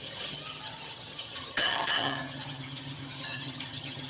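Spatula stirring and clinking against a frying pan of soya chilli, with two sharp clanks a fraction of a second apart about two seconds in. A steady low hum runs underneath.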